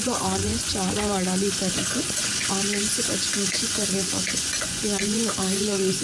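Chopped onions sizzling as they fry in hot oil in a stainless-steel pot, stirred with a steel spoon that scrapes and clinks against the pot.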